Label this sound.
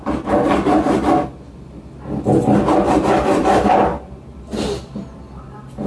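rubbing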